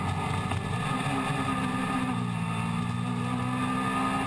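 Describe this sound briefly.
Classic Mini race car's A-series four-cylinder engine at racing revs, heard from inside the cabin. Its pitch climbs.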